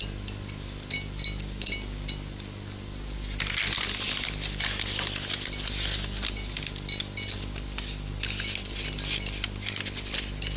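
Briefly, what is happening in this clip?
Light clinks and taps of small vessels being handled and set down on a carpeted floor, scattered irregularly.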